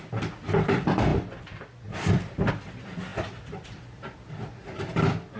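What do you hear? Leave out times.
Cardboard shipping box being opened and its packaging handled: a dozen or so irregular bursts of tearing, rustling and scraping, with knocks.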